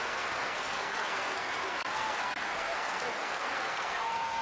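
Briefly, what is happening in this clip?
Large concert-hall audience applauding steadily in a sustained ovation, with an unbroken wash of clapping.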